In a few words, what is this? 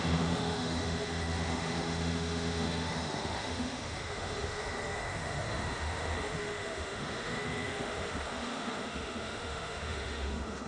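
pocket bike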